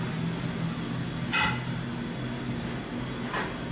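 A frying pan clinks sharply once against metal about one and a half seconds in, ringing briefly, with two fainter knocks near the end. A steady low hum runs underneath.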